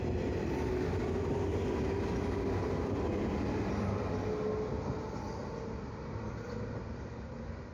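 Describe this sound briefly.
JR 115-series electric train, two sets coupled, pulling away from a station. Its traction motors hum with steadily rising pitch as it accelerates, over a low rumble of wheels on rail.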